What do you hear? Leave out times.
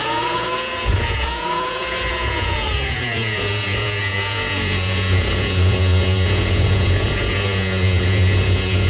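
Milwaukee M18 Fuel brushless cordless angle grinder with a cut-off wheel, cutting through a steel brake push rod.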